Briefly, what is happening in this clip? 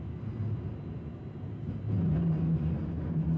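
Light-rail car running along the track, heard from inside the car.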